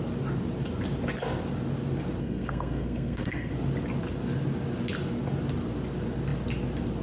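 Cooked crab leg shells being cracked and picked apart by hand: a few sharp, scattered snaps and crackles, the loudest about one and a half seconds in.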